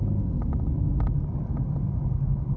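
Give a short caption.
Steady low rumble of a car's engine and tyres heard from inside the cabin as it drives and picks up speed.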